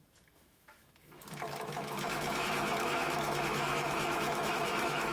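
Juki LU-563 industrial walking-foot leather sewing machine stitching a seam through leather and fabric: it runs up to speed about one and a half seconds in, sews at a steady fast rate, and stops abruptly near the end.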